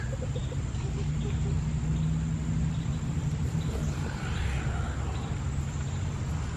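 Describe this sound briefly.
Steady chirring of insects, with a thin high steady tone throughout and a few faint clucks from Silkie chickens.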